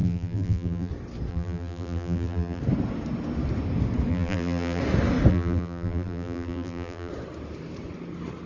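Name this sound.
footsteps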